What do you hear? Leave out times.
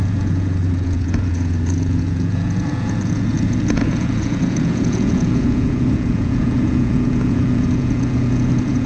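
Car engine running steadily at low speed on a rough gravel track, heard from inside the cabin, with a few knocks and rattles from the bumps.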